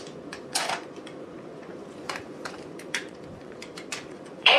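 Plastic toy being handled in its plastic wrapping: a string of short, sharp clicks and crinkles, with a louder, longer crinkle near the end.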